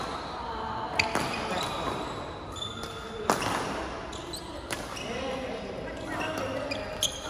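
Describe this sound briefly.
Badminton doubles rally in a large hall with an echo: sharp, irregular racket strikes on the shuttlecock and player footwork on the wooden court, over the indistinct chatter of many players on the other courts.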